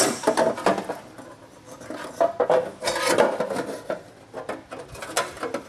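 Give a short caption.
Thin metal heat shield being pried down off its mounting studs and pulled free.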